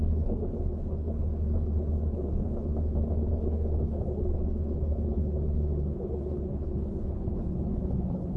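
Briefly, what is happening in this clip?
Kia Sportage (QL) race car's engine and road noise heard inside its cabin.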